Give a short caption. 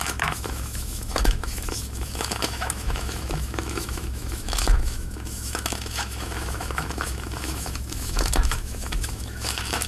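Blocks of gym chalk crushed and crumbled between bare hands: irregular dry crunching and crackling, with several louder crunches as chunks give way.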